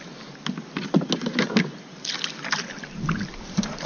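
Scattered splashes and knocks as a fish is brought in with a landing net beside a plastic fishing kayak, the net and gear clattering against the hull.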